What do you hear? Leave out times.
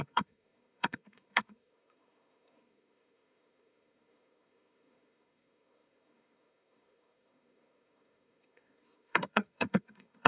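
Typing on a computer keyboard.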